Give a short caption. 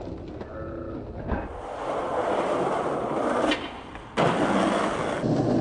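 Skateboard wheels rolling on asphalt, broken by several sharp clacks of the board's tail popping and the board landing.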